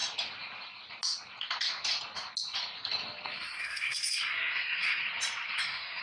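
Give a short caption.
Heavy tin snips working among the lead plates inside a lead-acid battery case: irregular sharp metallic clicks and snips.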